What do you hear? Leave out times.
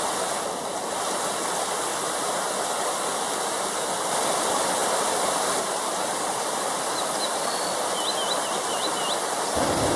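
Steady rush of a fast-flowing river over rocks.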